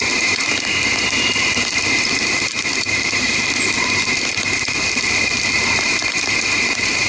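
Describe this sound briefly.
Log campfire crackling with a dense, steady stream of small pops and snaps, over a steady high-pitched hum.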